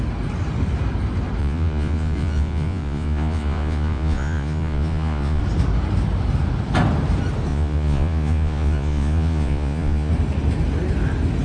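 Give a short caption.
Autorack freight cars rolling past: a steady rumble of steel wheels on the rails.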